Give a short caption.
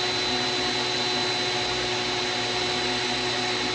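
CanaVac XLS990 central vacuum power unit's bypass motor running at full speed with its intake port uncapped: a steady, loud rushing roar with a high whine.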